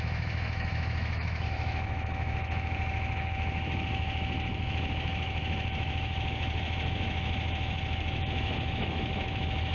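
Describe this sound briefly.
Boat engine running steadily under way: a low hum with a thin steady whine above it, over the rush of water along the hull.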